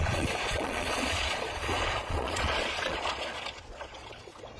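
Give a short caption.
Water swishing and splashing as a person wades through shallow river water, getting louder as he comes closer, with wind rumbling on the microphone.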